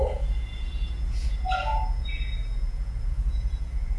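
Steady low hum of room noise, with two brief, faint voice fragments: one right at the start and one about two seconds in.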